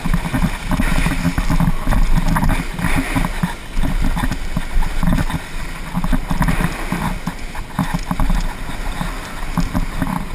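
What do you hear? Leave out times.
Edges scraping and chattering over packed, groomed snow on a steady downhill run, with wind rushing over a helmet-mounted action camera's microphone.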